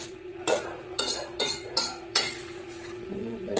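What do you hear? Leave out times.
Instant noodles in sauce being stirred and tossed in a stainless steel pan with a metal utensil: irregular scraping and clinking of metal on the pan, with a light sizzle from the heated pan. A steady hum runs underneath.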